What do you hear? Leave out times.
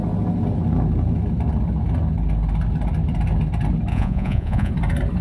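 6.0-litre gasoline V8 of a 2006 Chevrolet Silverado 2500, fitted with a big-lift performance cam and straight-piped from the exhaust manifolds, running at idle with a heavy, uneven cam chop.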